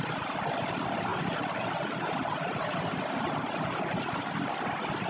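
Steady background hiss of the recording microphone, with a few faint clicks about two and a half seconds in.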